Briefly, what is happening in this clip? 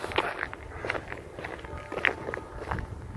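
Footsteps of a person walking on a concrete sidewalk.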